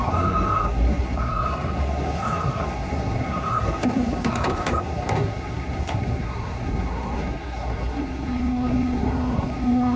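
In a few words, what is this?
backup alarm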